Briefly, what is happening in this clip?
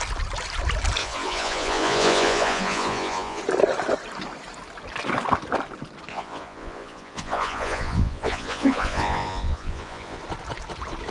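Wooden chopping board being scrubbed clean in shallow seawater: irregular rubbing strokes of wood with swishing water.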